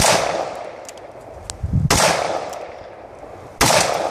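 Semi-automatic pistol fired three times, a shot roughly every two seconds, each sharp crack trailing off in a short echo.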